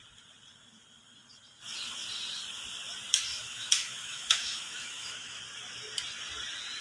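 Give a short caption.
Wood screws being hand-driven with a screwdriver into a pine rack frame, giving a few sharp clicks.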